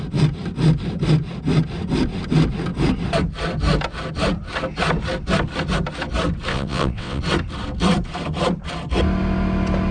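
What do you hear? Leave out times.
A handsaw cutting a 2x4 stud with quick back-and-forth strokes.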